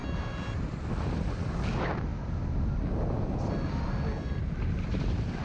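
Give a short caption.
Airflow buffeting the camera microphone during paraglider flight.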